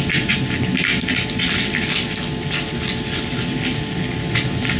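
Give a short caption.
Italian greyhound gnawing a hard dried chew: irregular sharp crunches and cracks.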